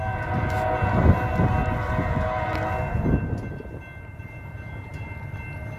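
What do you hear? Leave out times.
Canadian Pacific freight locomotive horn sounding four long blasts as the train approaches the crossing. Under the horn and after it comes the rumble of the diesel locomotives and the clatter of the autorack cars' wheels passing close by, growing louder.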